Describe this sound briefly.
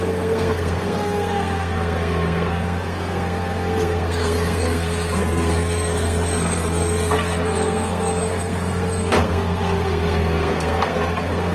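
1997 New Holland L565 skid steer's turbocharged four-cylinder engine running steadily as the machine drives and lowers its boom, with a steady whine over the engine.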